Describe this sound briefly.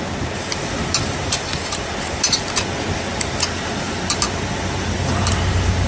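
Small screwdriver working at a plastic clamp in a car's front end: irregular light clicks and ticks.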